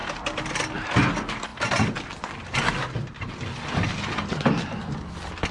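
Plastic milk crate and cardboard case being handled and set onto a metal hand truck: irregular knocks and clatter, a few louder ones, over a steady low engine hum.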